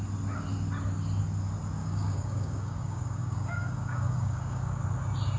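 A steady low hum, with a few faint bird calls about half a second, one second and three and a half seconds in, and a quick run of high chirps near the end.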